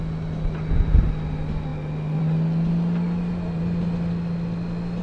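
Touring motorcycle engine running steadily at road speed, heard from the rider's seat over a low wind rumble; its note climbs slightly in the second half. A brief low thump comes about half a second in.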